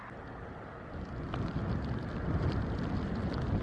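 Wind blowing across the microphone, a gust building about half a second in to a heavy, low rumble.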